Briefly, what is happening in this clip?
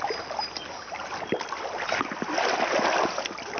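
A hooked trout splashing at the surface as it is played in and drawn into a landing net, over steadily flowing river water.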